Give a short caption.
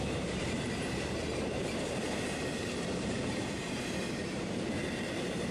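Double-stack intermodal well cars of a CSX freight train rolling steadily past: a continuous rumble with the clickety-clack of steel wheels over the rails.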